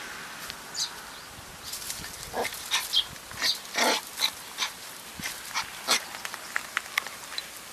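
San'in Shiba puppy giving short, high yips, a dozen or so scattered irregularly, the loudest about four seconds in.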